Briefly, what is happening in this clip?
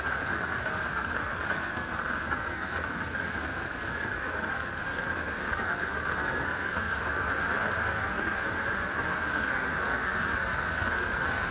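Steady, even rain falling on a screened pool enclosure, its wet tiled deck and the pool water.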